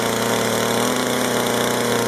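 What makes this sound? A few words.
chainsaw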